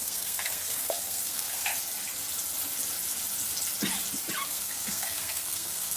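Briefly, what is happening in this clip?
Chopped onion, tomato and green chillies sizzling in hot oil in a kadai, with scattered pops and crackles.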